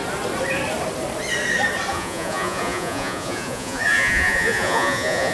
Prague, Czech Republic - YMCA swimming pool
around the inner swimming pool at YMCA - Young Men's Christian Association at Na Poříčí street.